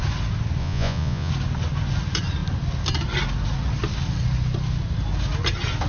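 Busy market street noise: a steady low rumble with scattered clicks and clatter and some voices in the background.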